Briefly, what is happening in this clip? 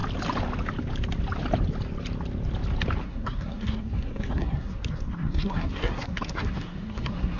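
Sea water lapping and sloshing against a small wooden outrigger boat, with wind on the microphone.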